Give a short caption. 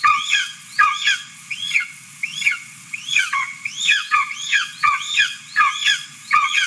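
Golden eagle nestling calling over and over.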